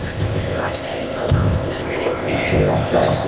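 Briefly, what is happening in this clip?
Basketball bouncing on a wooden gym floor during play, with steady chatter from players and spectators around the court.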